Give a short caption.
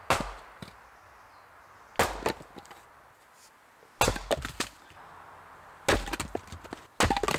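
Firewood being chopped and split by hand.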